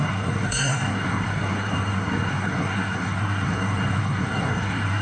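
A single sharp clink about half a second in, a frying pan knocking against a glass bowl as fried onion and prawns are tipped into it, with a brief ringing. A steady low hum runs underneath.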